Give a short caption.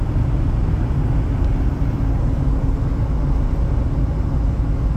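Steady in-cabin highway noise of a 1996 Ford Thunderbird at cruising speed.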